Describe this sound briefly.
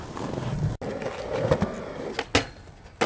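Skateboards rolling on concrete, with a dozen or so sharp, loud clacks of boards popping and landing during tricks.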